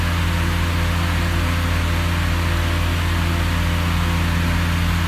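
Steady low hum with an even hiss over it, unchanging throughout: background noise of the recording, with no distinct event.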